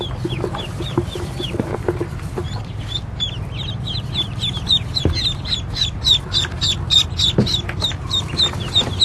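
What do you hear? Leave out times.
Newly hatched Muscovy ducklings peeping.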